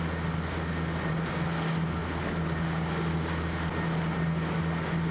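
Motorboat engine running steadily at speed, a low even drone, under wind on the microphone and rushing water from the wake.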